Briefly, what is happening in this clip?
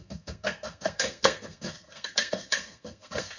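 Metal spoon clinking and scraping against a glass jar as salt is measured out.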